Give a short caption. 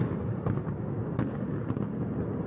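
Aerial firework shells bursting one after another in a dense, continuous barrage of bangs over a low rumble.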